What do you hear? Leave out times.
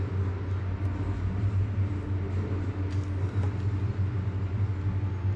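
Steady low hum of room noise with a few faint clicks and taps as small tools and plastic drone parts are handled.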